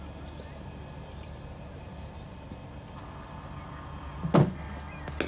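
A steady low hum, then a loud thump about four seconds in as the bowling machine fires a ball. Under a second later comes the sharp click of the bat meeting the ball in a defensive shot.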